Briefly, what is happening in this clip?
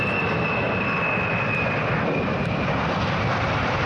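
Ilyushin Il-62 jet airliner's four rear-mounted engines at takeoff power, roaring continuously.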